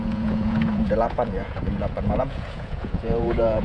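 A steady low motor hum over a rumbling background, with people's voices talking over it in short phrases.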